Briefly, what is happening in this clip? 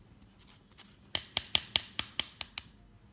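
A mesh sieve tapped against a glass bowl to shake flour and cocoa powder through.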